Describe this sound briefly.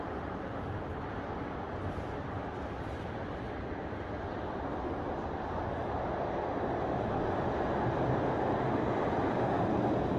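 Alstom Citadis tram running through the station.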